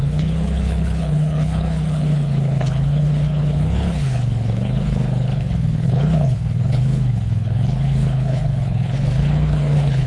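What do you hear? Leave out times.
Side-by-side UTV engine under repeated throttle bursts while rock crawling.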